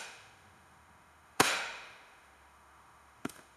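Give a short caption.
Heavy Aranyik cane machete chopping into a log on a chopping block.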